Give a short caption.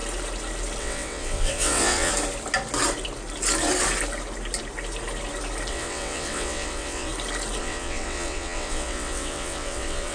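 Meat curry sizzling and bubbling in a metal pot as it is fried down in its oil (the bhuna stage).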